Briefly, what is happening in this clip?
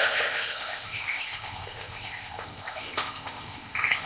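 Mustard seeds crackling and popping in hot oil in an aluminium pot.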